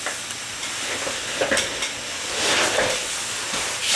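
Steady background hiss with a few soft rustles and light knocks, the loudest a short scuffle a little after two and a half seconds in.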